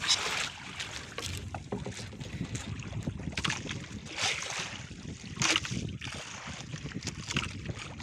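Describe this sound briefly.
Sea water lapping and sloshing against the hull of a small outrigger boat, in uneven surges, with wind buffeting the microphone.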